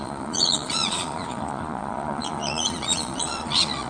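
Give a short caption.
Rainbow lorikeets calling from a flowering bottlebrush: many short, shrill screeches and chatters, coming in quick clusters throughout.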